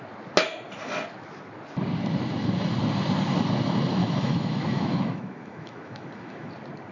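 A sharp knock of something hard, a lighter one just after, then about three seconds of low rushing noise that starts abruptly and fades out.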